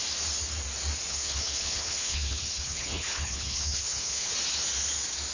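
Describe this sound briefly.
Steam jet gun of a diesel-heated steam cleaner blowing a steady hiss of steam. Underneath runs a low, uneven putt-putt, which comes from steam with a high moisture content, not from unstable running.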